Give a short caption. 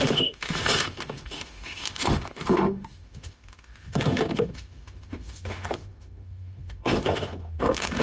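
Packaging being handled: a plastic bag and packing paper crinkling and rustling in irregular bursts, with a few light knocks against a cardboard box.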